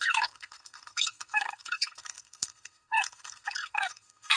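Metal stirrer scraping around the inside of a small tin can of clear varnish, giving repeated bursts of short high squeaks that slide down in pitch, several to a second.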